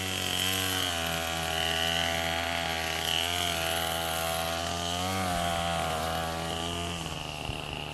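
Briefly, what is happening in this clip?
Gas string trimmer (whipper snipper) engine running, revving up and down several times.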